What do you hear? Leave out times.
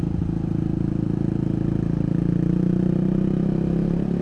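Yamaha automatic scooter's engine running while riding.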